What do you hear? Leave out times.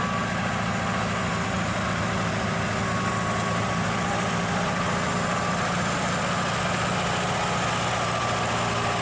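Scania R580's V8 diesel engine running steadily at low revs as the heavy truck pulls a bulldozer-laden lowboy trailer slowly past, its note wavering only slightly.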